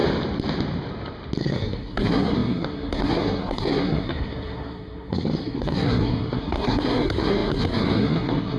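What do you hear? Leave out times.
Aerial firework shells bursting overhead: a long run of sharp bangs, often several in quick succession, each trailing off into rumbling noise.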